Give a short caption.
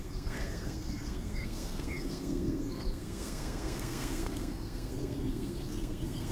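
Outdoor ambience: small birds give short, scattered chirps over a steady low rumble.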